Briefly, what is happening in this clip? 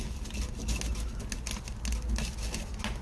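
Oak and chestnut wood fire crackling and popping in a steel-drum firebox, with irregular sharp cracks throughout over a steady low rumble.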